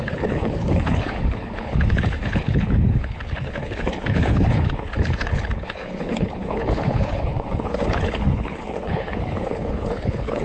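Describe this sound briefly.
Mountain bike descending a rough, rocky trail: tyres crunching over stones and the bike rattling and clattering over bumps, with wind rushing over the microphone.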